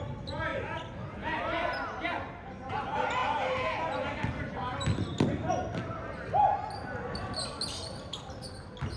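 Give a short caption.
A basketball dribbled on a hardwood gym floor during live play, with players calling out and the bounces and voices echoing around the hall.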